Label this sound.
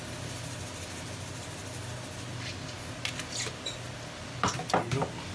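knocks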